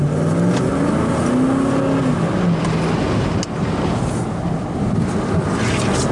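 Big truck's engine heard from inside the cab, revving up over the first two seconds and then easing back to a steady run as the truck rolls through the turns. Two brief sharp clicks come through partway along.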